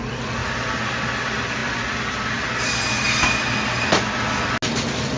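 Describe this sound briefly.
Steady low mechanical hum of store machinery.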